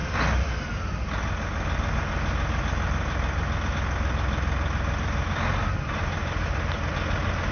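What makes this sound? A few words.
truck engine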